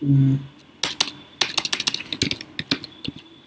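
Typing on a computer keyboard while entering code: an irregular run of quick key clicks that starts about half a second in.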